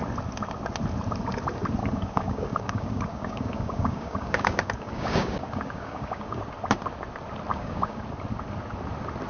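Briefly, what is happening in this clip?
Metal spoon scraping and tapping against a plastic strainer as it presses ground soybean pulp to strain out soy milk, in short irregular clicks over a steady rushing background noise.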